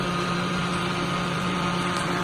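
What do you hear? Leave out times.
Two small portable electric desk fans running, a steady whir with a constant hum.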